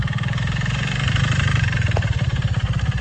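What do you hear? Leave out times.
Sidecar trials outfit's motorcycle engine running at low revs as it is ridden slowly.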